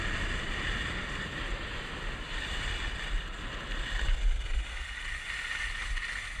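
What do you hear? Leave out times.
Wind buffeting a helmet-mounted action camera's microphone during a fast run down groomed snow, with the hiss of edges scraping over the packed snow swelling several times as the rider turns.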